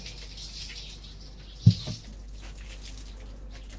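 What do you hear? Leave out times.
Water splashing from a watering can onto a concrete yard while a straw broom sweeps the wet ground in short strokes.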